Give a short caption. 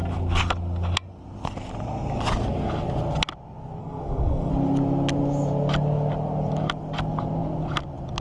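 Motor traffic on a town street: vehicle engines running with a steady low hum.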